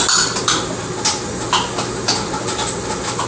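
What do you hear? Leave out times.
A spoon clinking and scraping against a glass measuring cup as a flour-and-water gravy mix is stirred to break up the lumps. The light, irregular clinks go on throughout.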